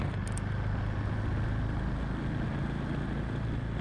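Suzuki motorcycle's engine running steadily while riding at low speed, with road and wind noise.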